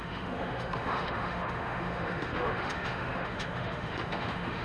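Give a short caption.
Tennis balls struck by rackets in doubles rallies.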